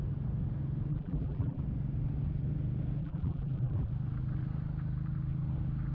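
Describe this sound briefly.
Royal Enfield Meteor 350's single-cylinder engine running steadily while riding.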